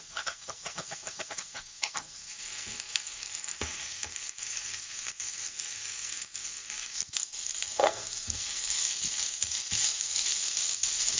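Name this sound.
frying pan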